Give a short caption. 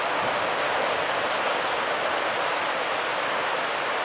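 Sea surf washing on a rocky shore: a steady rushing wash that swells and eases slowly.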